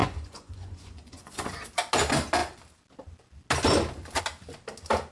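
Kitchen refrigerator door being opened and closed and a plastic bag of marinated beef being handled: a string of soft knocks and rustles, loudest about two seconds in.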